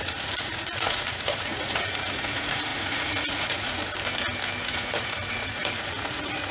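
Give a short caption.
Dried ribbonfish pieces frying in shallow oil in a nonstick pan: a steady sizzle with scattered sharp pops and crackles, and a wooden spatula stirring and scraping the fish around.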